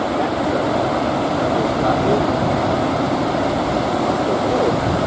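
Ocean surf breaking and washing in steadily, with some wind on the microphone.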